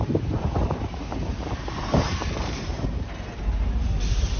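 Heritage steam-train passenger carriages rolling slowly past a platform: a low rumble with irregular knocks and clunks from the wheels on the rails, and a hiss that starts near the end.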